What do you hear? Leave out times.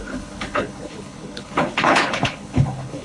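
A child slurping a thick banana-kefir smoothie through a drinking straw.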